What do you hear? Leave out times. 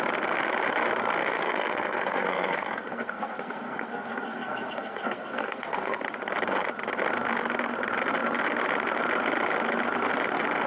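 Yamaha Fazer YS250's single-cylinder engine running steadily as the motorcycle rides along, heard from the handlebars.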